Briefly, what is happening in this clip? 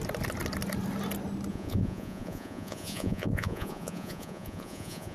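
A bare hand stirring and kneading wet plaster in a plastic tub: irregular wet sloshing and squelching, with many small splats.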